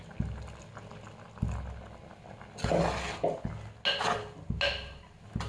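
A steel ladle stirring and scraping through thick papaya curry in a clay pot, with five loud scrapes in the second half. Before that, the thick curry simmers with low plops about once a second.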